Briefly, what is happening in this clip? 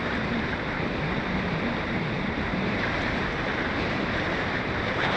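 Steady wind rush over the microphone of a moving mountain bike's camera, mixed with the rumble of bike tyres rolling over a gravel road.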